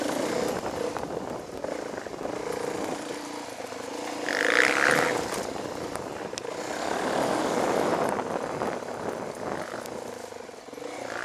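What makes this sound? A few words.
dirt bike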